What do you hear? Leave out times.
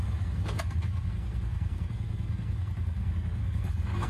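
Polaris RZR Pro XP Turbo side-by-side's turbocharged twin-cylinder engine under load, revving up and easing off again and again with the throttle. Bursts of rushing noise come now and then through the engine sound.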